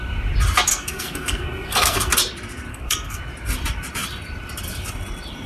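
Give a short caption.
Birds chirping in the background, with scattered light knocks and clinks from metal kettle-grill parts being handled as a leg is fitted into the bowl. A low rumble runs underneath.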